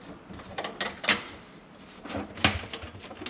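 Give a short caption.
Plastic ABS sink drain trap being taken apart by hand: irregular clicks, knocks and scrapes as slip-joint nuts are unscrewed and the pipe pieces pulled loose, with a few louder knocks along the way.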